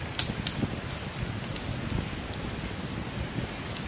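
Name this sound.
bird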